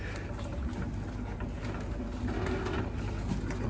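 Wheeled hospital bassinet rolling along a corridor floor, a steady low rumble.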